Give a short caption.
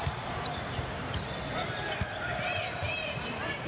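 A basketball being dribbled on a hardwood court, with short high sneaker squeaks from players cutting, over steady arena crowd noise.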